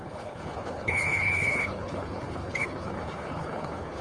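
A pea whistle blown by a rig worker as a signal to the derrick crew: one long steady blast about a second in, then a short toot near three seconds, over a steady low rumble.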